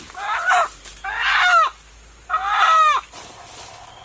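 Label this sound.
chicken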